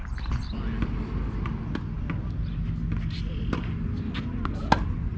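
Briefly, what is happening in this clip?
Tennis rally on a hard court.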